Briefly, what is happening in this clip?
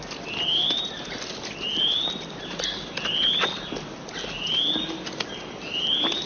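Bird calling.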